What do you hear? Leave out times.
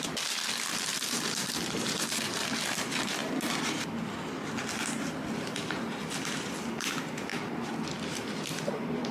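Thin white wrapping paper crinkling and rustling as it is folded by hand around a mooncake.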